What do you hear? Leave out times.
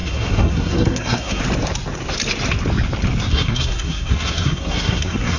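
Downhill mountain bike ridden fast down a dirt course, heard from a bike-mounted action camera: wind rushing over the microphone, tyres on dirt, and frequent rattling knocks from the bike over bumps. A few short squeals come through now and then.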